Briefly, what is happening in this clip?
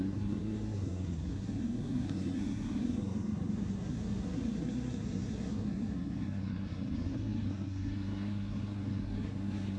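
ATV engine running while riding, with a steady loud note whose pitch drops and climbs back several times as the throttle is eased and reapplied.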